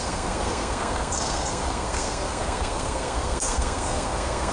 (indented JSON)
{
  "title": "Strzeszynskie Lake, Poznan outskirts - forest ambience",
  "date": "2012-12-16 13:20:00",
  "latitude": "52.46",
  "longitude": "16.82",
  "altitude": "85",
  "timezone": "Europe/Warsaw"
}